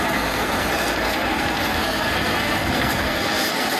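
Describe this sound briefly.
FiatAllis FA 200 crawler tractor's diesel engine running under load as it pulls a disc harrow through stubble.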